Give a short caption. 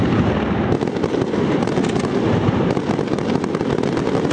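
Fireworks display: a dense, unbroken barrage of launches and bursting shells, many sharp bangs in quick succession.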